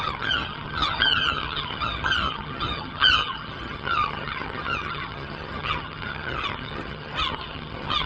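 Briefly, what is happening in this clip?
A flock of gulls calling.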